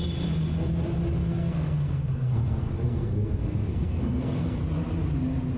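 Car engines running, a deep steady sound whose pitch rises and falls slightly. A high thin squeal dies away in the first second.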